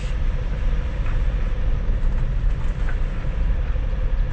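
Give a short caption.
Ford Ranger FX4 Max pickup driving on a rough gravel and dirt track: a steady low rumble of engine and tyres.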